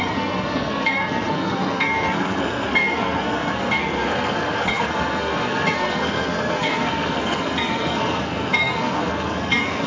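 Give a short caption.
CSX freight train with GE diesel locomotives passing close by at restricted speed, its engines running and wheels rolling on the rails.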